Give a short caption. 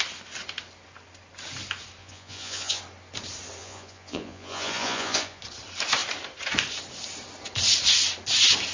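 A large sheet of duo-colour kami paper being folded and creased by hand: a series of separate rubbing swishes as the paper is slid, bent and its creases pressed flat.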